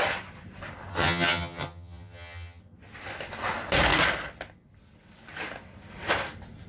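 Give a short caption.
Someone rummaging in a kitchen for boxes of macaroni and cheese.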